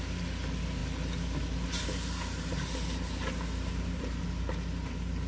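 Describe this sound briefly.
Lamb chunks sizzling in hot oil in an aluminium pot as they are browned, a steady frying hiss. A wooden spatula stirring and turning the meat knocks against the pot a dozen or so times.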